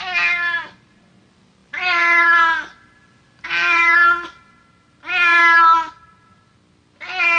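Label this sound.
cat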